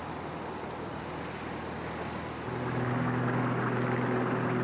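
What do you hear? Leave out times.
Steady rumble of trains.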